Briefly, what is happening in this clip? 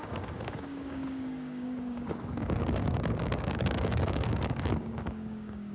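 Sports car engines accelerating side by side. An engine note climbs in pitch as it revs, drops back, and climbs again.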